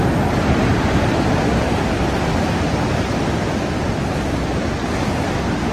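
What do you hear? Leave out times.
Ocean surf breaking and washing up a sandy beach, a steady rushing noise.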